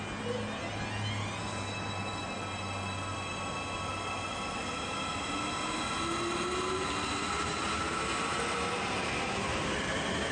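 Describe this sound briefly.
Siemens Desiro electric multiple unit passing close by.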